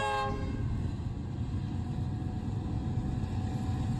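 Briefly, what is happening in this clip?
Nathan K5HL air horn on a Union Pacific SD70M diesel locomotive, sounding very foul (sour and out of tune). It gives three blasts.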